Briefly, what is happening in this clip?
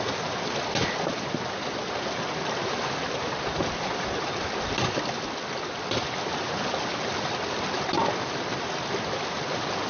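An axe splitting firewood.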